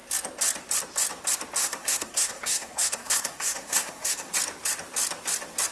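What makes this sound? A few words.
ratchet wrench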